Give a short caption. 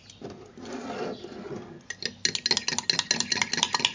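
Metal teaspoon beating egg yolk and sugar by hand in a small ceramic cup: a few separate clinks of the spoon against the cup.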